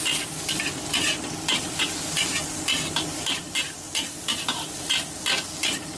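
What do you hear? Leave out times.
Bitter gourd and garlic sizzling in hot oil in a pan, stirred with a spatula.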